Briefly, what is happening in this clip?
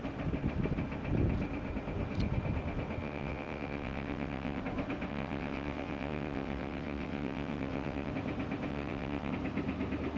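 Diesel construction machinery running steadily, a hum with a few held higher tones.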